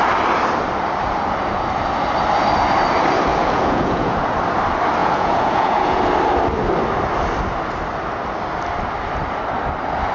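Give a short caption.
Road traffic of lorries and cars passing on a dual carriageway: a continuous tyre and engine noise that swells and eases as each vehicle goes by.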